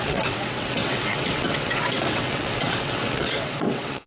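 Wooden mixing stick tapping and scraping on a mixing cup and a fibreglass part while thickened epoxy is scooped and spread: a run of irregular sharp taps over a steady low hum, cutting out suddenly near the end.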